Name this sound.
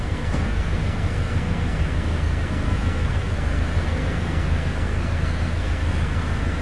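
engine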